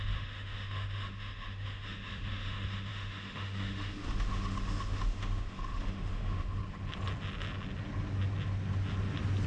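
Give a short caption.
Chairlift machinery at the top terminal: a steady low hum from the lift, with clicks and clatter as the chair runs through the station, and wind on the microphone.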